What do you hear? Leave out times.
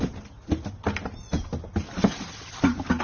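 A quick run of sharp knocks and thuds as a cardboard box is thrown and kicked about on a concrete patio and a plastic bucket is knocked over.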